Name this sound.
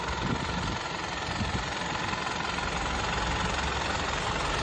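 diesel engine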